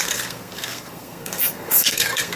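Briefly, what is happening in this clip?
Aerosol spray-paint cans sprayed in short bursts, the hiss starting and stopping again and again. A few sharp clicks and knocks come between the bursts.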